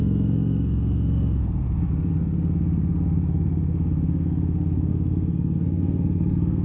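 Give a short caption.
Harley-Davidson V-Rod Muscle's liquid-cooled 1250 cc V-twin running through Vance & Hines Competition Series slip-on mufflers with the catalytic converters removed, heard from the rider's seat while riding.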